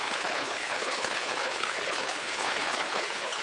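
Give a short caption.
Steady crackling noise, like a dense patter, with faint voices in the background.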